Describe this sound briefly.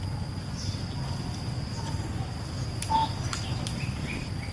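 Outdoor ambience: a steady, high insect drone.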